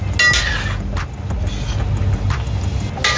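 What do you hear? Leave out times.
A metal spoon stirring chicken pieces in a stainless steel pan, scraping and clinking against the pan, with several sharp clinks that ring briefly. A steady low hum runs underneath.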